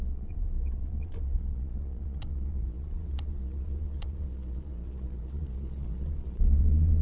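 Steady low rumble of a car on the move, heard from inside, with three sharp clicks in the middle. About six and a half seconds in, the rumble suddenly grows louder.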